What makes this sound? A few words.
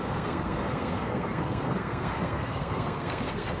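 steam train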